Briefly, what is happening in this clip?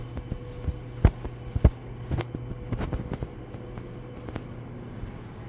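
Footsteps on a stone-tiled floor.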